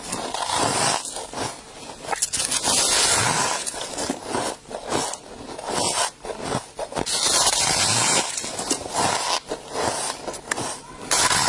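Close-miked biting and chewing of a lump of soft freezer frost: repeated squeaky crunches, one after another with short gaps.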